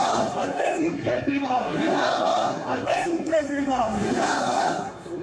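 A crowd of men chanting a political slogan in unison, the shouted phrase repeating about once a second; it drops off near the end.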